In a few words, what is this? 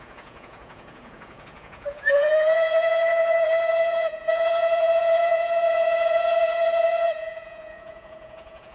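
steam locomotive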